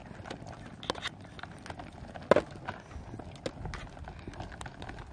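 Footsteps of people walking along a camp path: quiet, irregular steps and scuffs, with a sharper knock about two seconds in and another near the end.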